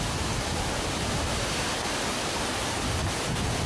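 Steady rushing noise of stormy weather outdoors: an even hiss that holds level throughout, with no thunderclap.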